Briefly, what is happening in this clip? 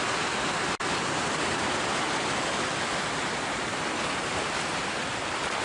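Sea surf: a steady rush of waves that slowly swells and eases.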